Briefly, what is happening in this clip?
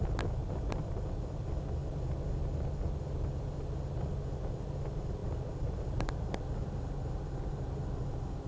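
Outboard motor running steadily at speed as a small motorboat planes across the water, with wind rumbling on the microphone.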